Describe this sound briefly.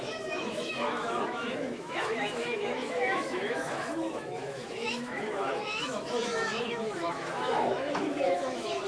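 Crowd chatter: many overlapping voices of adults and children talking and calling out at once.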